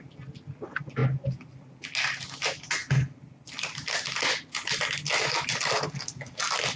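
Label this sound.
card pack wrapper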